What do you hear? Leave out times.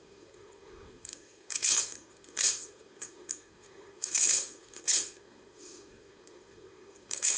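Stickerless 3x3 speed cube being turned by hand: quick plastic clicks and rattles as its layers are twisted, in short irregular runs of moves with brief pauses between.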